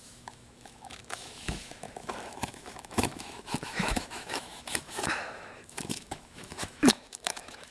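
Scissors snipping at the tape and plastic of a cardboard toy box, mixed with rustling and sharp handling clicks of the cardboard and plastic packaging.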